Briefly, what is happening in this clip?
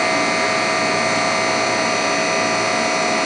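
Container freight wagons rolling over the station tracks, a steady rolling noise from the wheels with several steady high tones over it.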